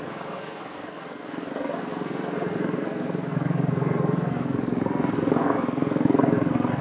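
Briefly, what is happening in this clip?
Helicopter flying overhead.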